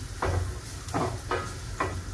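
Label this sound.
frying pan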